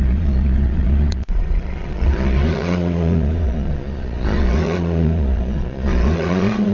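Toyota Surf's 2L-TE 2.4-litre four-cylinder turbo-diesel idling steadily, then, after a short break about a second in, free-revved three times, about two seconds apart, each rev rising and falling in pitch. It runs smoothly, without misfires, on a roughly 50/50 blend of filtered waste engine oil and diesel.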